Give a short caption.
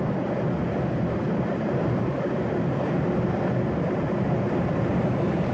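Steady cabin noise of a Boeing 737-900 in flight, heard from a window seat by the wing: the even rush of air over the fuselage mixed with the drone of its CFM56 turbofan engines.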